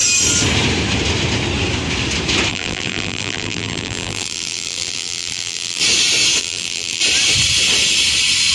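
Freight train of fuel tank wagons rolling slowly past, wheels clicking over the rails, under a steady hiss that drops away about half a second in and comes back suddenly about halfway through.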